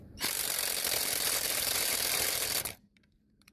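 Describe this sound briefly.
Avid Power 20V cordless impact wrench hammering on car lug nuts torqued to 80 foot-pounds.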